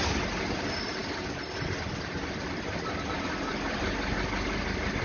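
2017 Honda WR-V engine cranking steadily on its starter motor with a fast, even pulsing, turning over without catching.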